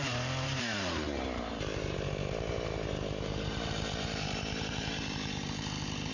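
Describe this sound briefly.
Two-stroke Husqvarna chainsaw cutting a felled red pine log.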